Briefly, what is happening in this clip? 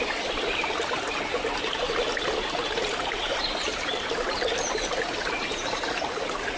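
Steady rain with trickling, pouring water, with short high squeaky mews from newborn kittens scattered through it.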